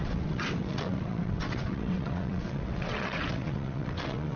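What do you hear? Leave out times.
Building-site work sounds: about five short scrapes or swishes, at irregular intervals, over a steady low hum.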